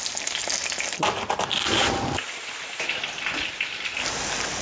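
Chicken thighs frying in oil in a pan: steady sizzling with small crackles. About a second in there is a louder stretch of sharp clicks and crackling lasting just over a second, then quieter sizzling.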